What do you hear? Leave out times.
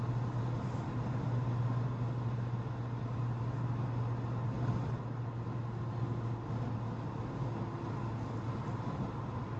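Car cabin noise while cruising on a highway: a steady low engine hum under even tyre and road rush.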